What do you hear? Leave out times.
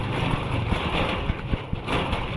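Motor vehicle engine running with rushing road noise.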